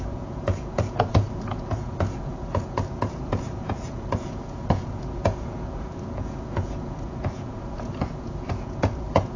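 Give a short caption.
Irregular clicking and tapping of computer keys, some sharper than others, over a steady faint electrical hum.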